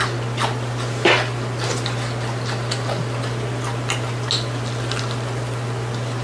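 Wet mouth clicks and lip smacks from eating and finger-licking, a handful of scattered sharp clicks with the loudest about a second in, over a steady low hum.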